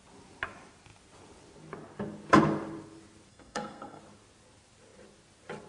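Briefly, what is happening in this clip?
Handling knocks and clicks as a plywood sled is lifted and shifted on a bandsaw's table. The knocks come singly and irregularly.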